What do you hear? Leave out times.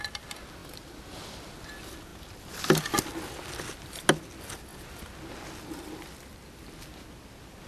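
Hand digging tool chopping and scraping into gritty soil and small stones.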